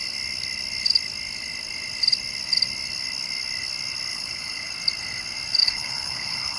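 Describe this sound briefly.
Night chorus of crickets.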